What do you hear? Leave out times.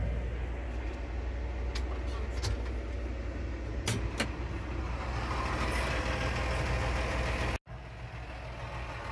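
John Deere 4955 tractor's six-cylinder diesel engine running steadily under load as a deep, low drone.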